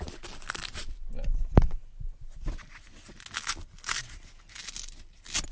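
Plastic food packaging being handled and torn open: a run of crinkling and crackling rustles, with a sharp snap about one and a half seconds in.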